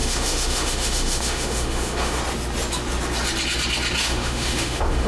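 Manual toothbrush scrubbing teeth in rapid back-and-forth strokes, with one short louder knock about four and a half seconds in.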